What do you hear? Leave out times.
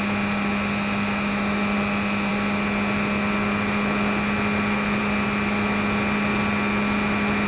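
E-flite 450 860Kv brushless electric motor spinning a 10x5 propeller in cruising flight, a steady unchanging drone with a higher whine over rushing air, heard from a camera riding on the plane.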